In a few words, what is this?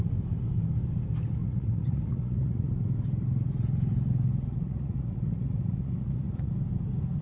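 road traffic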